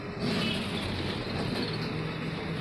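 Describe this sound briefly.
City bus running along a street, heard from on board: steady engine hum mixed with road noise.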